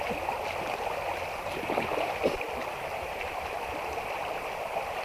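Shallow stream rippling over stones: a steady rush of running water.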